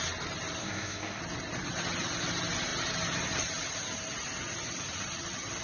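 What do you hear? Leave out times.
Automatic padlock assembly machines running.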